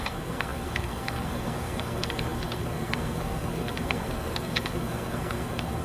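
Typing on a computer keyboard: irregular sharp key clicks, a few a second, over a steady low hum.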